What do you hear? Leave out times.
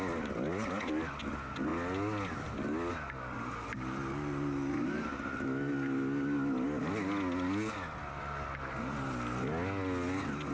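Dirt bike engine revving up and dropping back over and over.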